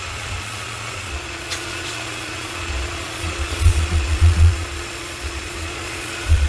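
Small CPAP blower running in its sand-filled enclosure, giving a steady airy whoosh with a faint steady hum. A couple of light clicks and a few low thumps come around the middle. Near the end its tone steps down as it is turned down toward 20% speed.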